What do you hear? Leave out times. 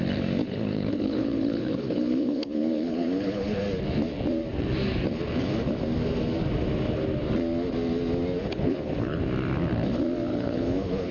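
1989 Honda CR500's single-cylinder two-stroke engine, heard onboard, running hard around a motocross track. Its pitch climbs and drops again and again as the throttle is opened and shut.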